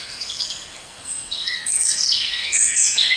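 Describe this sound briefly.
Wild birds singing and chirping in repeated bursts of short, overlapping calls.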